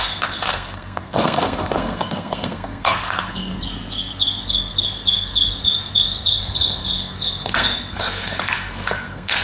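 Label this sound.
duckling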